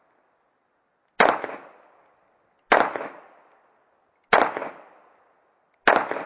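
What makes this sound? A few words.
pistol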